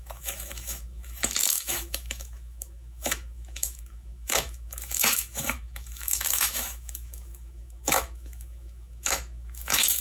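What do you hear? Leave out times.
Slime being stretched, folded and pressed by hand, giving crackling, tearing sounds and a string of sharp sticky pops.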